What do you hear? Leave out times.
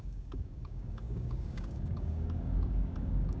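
Car driving on a wet road, heard from inside the cabin: a steady low rumble of engine and tyres.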